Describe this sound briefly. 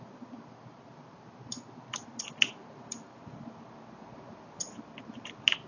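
Computer mouse clicking at irregular intervals, some clicks in quick pairs and small clusters, over faint room hiss.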